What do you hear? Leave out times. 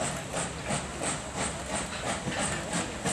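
FS class 625 steam locomotive (2-6-0) working slowly under steam.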